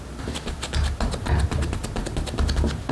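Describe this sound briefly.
Hands handling soft bread dough.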